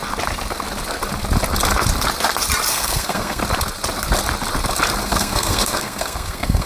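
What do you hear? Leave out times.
Mountain bike riding down a rocky dirt trail, heard from on the bike: tyres rolling over dirt and stones, with frequent knocks and rattles of the frame, chain and suspension over the bumps.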